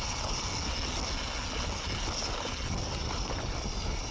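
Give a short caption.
Mountain bike ridden fast down a rocky forest trail: a steady rush of wind on the camera's microphone and tyres rolling over rock and dirt, with frequent sharp knocks and rattles as the bike hits bumps.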